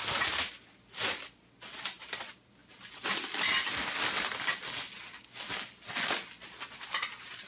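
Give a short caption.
Clear plastic wrap crinkling and rustling in irregular bursts as it is pulled off the extractor's metal legs, with occasional sharp metallic clinks of the legs being handled.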